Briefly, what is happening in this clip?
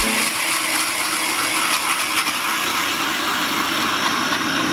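Power ice auger drilling a hole through lake ice: steady noise of the bit cutting through the ice.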